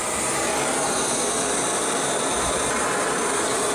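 BRS-3000T titanium canister gas stove burning at a strong flame, a steady, even rushing hiss of the gas jet under a titanium cup of water that is close to the boil.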